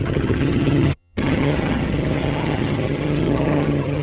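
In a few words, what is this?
golf cart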